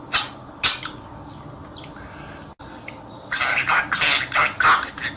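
Talking budgerigar chattering: two short sharp calls about half a second and half a second in, then after a quieter pause a fast run of chatter from about three and a half seconds in.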